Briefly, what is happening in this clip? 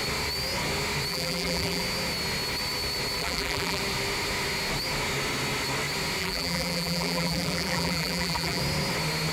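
Syma X5C quadcopter's brushed motors and propellers whining loud and steady, heard close up through its onboard camera, the pitch wavering slightly with throttle.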